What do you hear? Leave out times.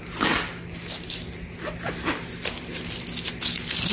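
A rolled diamond painting canvas with its plastic cover film crinkling and rustling as it is unrolled and handled, in short irregular rustles and crackles.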